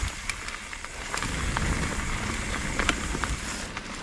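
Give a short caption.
Mountain bike riding along a dirt trail: tyres rolling over dirt and rocks, with frequent clicks and rattles from the bike. A low rumble swells and fades several times.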